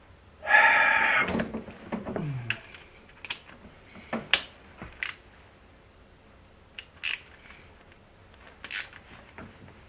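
Scattered sharp metallic clicks of a small socket and ratchet being fitted to and turned on the 8 mm bolts of the engine's top cover. A louder, longer sound comes about a second in.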